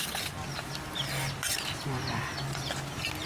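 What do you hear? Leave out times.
A spoon stirring wet curry in a stainless-steel bowl, with several sharp metal clinks against the bowl.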